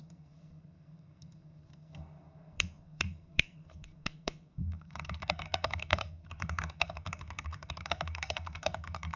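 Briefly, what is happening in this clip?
Fast typing on a modded RK61 Pro mechanical keyboard with Aqua King switches, POM Jelly keycaps, lubed and clipped stabilisers, and tape and paper mods: a dense run of keystroke clacks.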